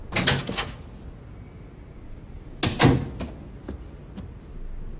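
Two short bursts of clattering knocks, about two and a half seconds apart.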